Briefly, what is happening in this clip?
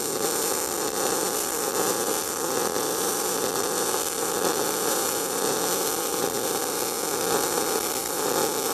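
MIG welding arc from an Eastwood MIG 175 running a continuous bead on a metal plate: a steady, even sizzle with a faint hum.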